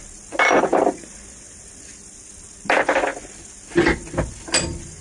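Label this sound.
hammer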